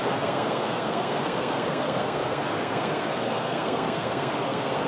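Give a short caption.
Mountain stream rushing and splashing over rocks and small cascades: a steady, dense rush of water.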